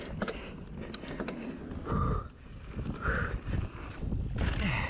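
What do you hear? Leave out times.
Full-suspension enduro mountain bike ridden hard down a dirt trail: tyres rumbling over rough ground and the bike rattling and knocking.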